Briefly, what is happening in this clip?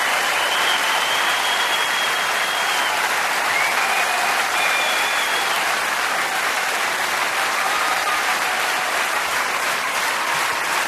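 Large concert audience applauding.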